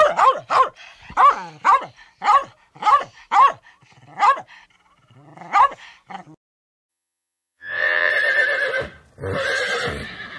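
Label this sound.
zebra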